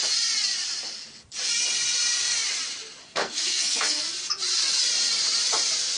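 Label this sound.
robot motor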